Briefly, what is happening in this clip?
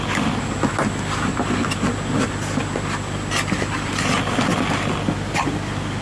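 Cardstock being handled as a paper card box is folded and pressed together.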